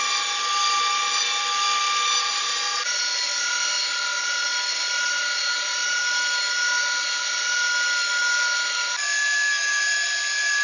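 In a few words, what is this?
orbital sander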